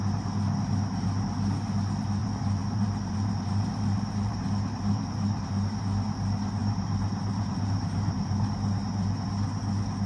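Steady background sound: a constant low hum with a continuous high-pitched tone above it, unchanging throughout.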